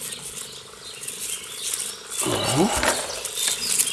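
Hands handling a clump of young hemp palm (Trachycarpus fortunei) seedlings in moist garden soil: scratchy rustling and crackling of earth, roots and stiff leaves as the clump is lifted and pressed into the planting hole, over a faint steady hum.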